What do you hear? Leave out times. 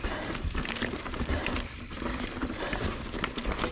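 Mountain bike rolling over rocky dirt singletrack: tyres crunching over dirt and stones, with frequent sharp knocks and rattles as the bike hits rocks.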